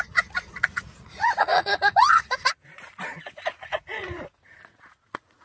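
A young child laughing hard in quick repeated bursts, then longer high wavering vocal sounds; fainter voices and laughter follow after about three seconds.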